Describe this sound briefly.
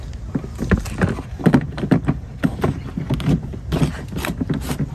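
Irregular light knocks, clicks and rattles of a wiring harness being pushed down through the plastic trim channel of a Toyota Prado's centre pillar and door sill.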